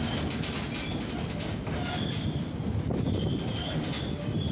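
Passenger train rolling along the track, heard from an open-air car: a steady rumble of wheels on rails, with short, repeated high-pitched squeals from the wheels.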